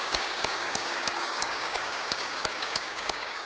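Congregation applauding, a dense steady patter of many hands clapping that starts to taper off near the end.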